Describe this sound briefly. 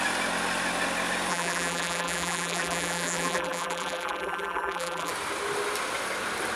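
Canadian-built Sri Lanka Railways M4 class diesel-electric locomotive running slowly toward the listener.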